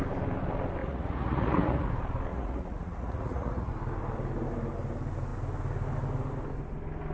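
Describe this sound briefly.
Steady buzz of a camera drone's motors and propellers, several pitches at once that shift slightly as the drone manoeuvres.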